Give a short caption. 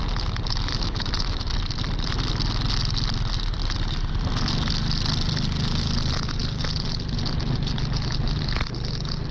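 Steady rumbling wind and road noise from riding a two-wheeler through city traffic, loud and unbroken, with no clear engine note standing out.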